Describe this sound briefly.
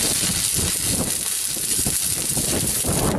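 Stick (arc) welder crackling as a steel plate is welded onto the worn edge of a steel muck spreader body.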